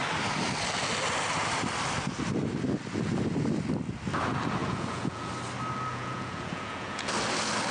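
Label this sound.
road traffic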